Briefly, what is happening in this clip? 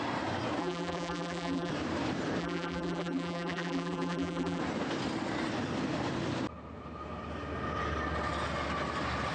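BNSF freight train approaching and passing.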